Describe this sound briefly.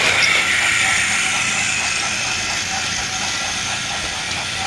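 Battery-powered TOMY Thomas and Ben toy engines running on plastic track: small electric motors and plastic gears whirring steadily, with faint regular ticking, fading as the trains run away.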